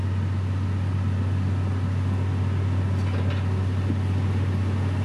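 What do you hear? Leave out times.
LiuGong motor grader's diesel engine running steadily with a deep drone, growing gradually louder as the machine comes closer while its blade pushes gravel. A few faint clicks sound over it.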